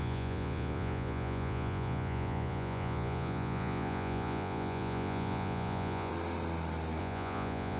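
Mahindra 575 DI tractor's four-cylinder diesel engine running steadily at high revs, labouring under the load of a fully loaded trolley as it pulls up an incline.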